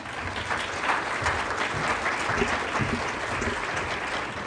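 Audience applauding, a dense patter of many hands clapping that tapers slightly and then cuts off abruptly near the end.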